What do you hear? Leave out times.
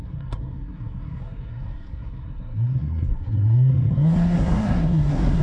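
Toyota Mark II's engine heard from inside the cabin, running steadily.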